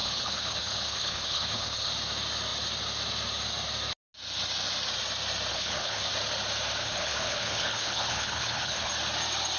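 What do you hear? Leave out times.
Fiat 480 three-cylinder diesel tractor running under load while its mounted reaper's cutter bar cuts standing fodder stalks. It makes a steady, loud, high-pitched mechanical din.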